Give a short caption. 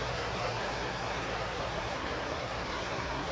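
Surf breaking on an ocean beach: a steady, loud wash of noise.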